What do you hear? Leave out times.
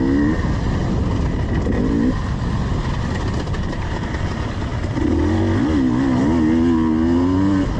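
KTM 250 EXC two-stroke enduro motorcycle engine being ridden hard on a trail, the revs repeatedly rising and falling as the throttle is worked on and off.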